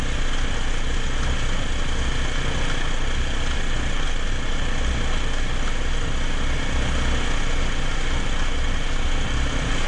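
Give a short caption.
AJP PR7's single-cylinder engine running at a steady riding pace, with wind and road noise.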